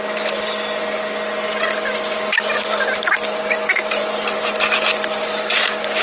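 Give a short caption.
Sped-up sound of hand-tool work on a truck diesel engine: scattered sharp clicks and knocks with short chirping squeaks, over a steady hum.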